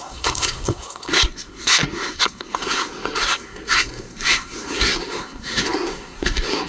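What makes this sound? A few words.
plastic pipe fittings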